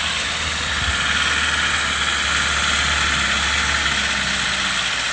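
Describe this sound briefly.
Land Rover Defender 90 engine running at low revs as the short-wheelbase 4x4 crawls up a rocky, rutted track, a steady low hum under an even hiss.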